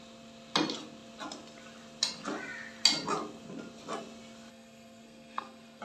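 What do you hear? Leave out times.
A slotted metal spatula scraping and clinking against an aluminium cooking pot as thick chicken curry is stirred.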